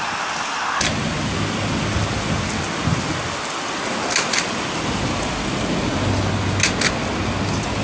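Sharp clicks coming in close pairs, three times a few seconds apart, over a steady background hiss.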